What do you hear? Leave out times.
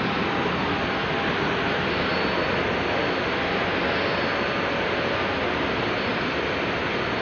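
Steady jet aircraft engine noise, an even rush with a faint high whine over it.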